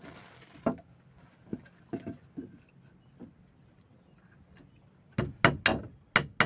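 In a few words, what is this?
hammering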